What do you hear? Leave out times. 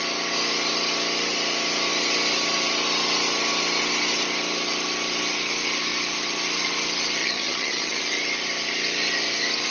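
Pressure washer spraying water onto a truck's cab.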